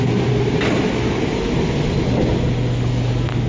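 Steady low hum of an SMRT C751B train standing at the platform, with a few sharp knocks about half a second in, midway and near the end. A steady tone stops just after the start.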